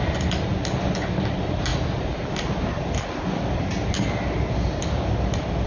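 Light, irregular clicks and taps from two kittens playing at a cardboard box, their paws and claws on the box and the tiled floor, over a steady low hum.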